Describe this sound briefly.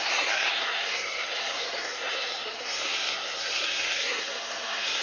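Stanier Pacific 6233 'Duchess of Sutherland' blowing off steam from its safety valves.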